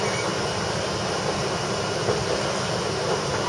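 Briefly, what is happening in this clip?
Kominato Railway KiHa 200 diesel railcar running along single track, heard from inside the driver's cab as a steady mix of engine and wheels on rail.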